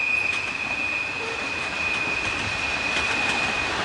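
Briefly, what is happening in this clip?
Freight train of boxcars and tank cars rolling past, a continuous rumble of wheels on rail with clickety-clack over the joints.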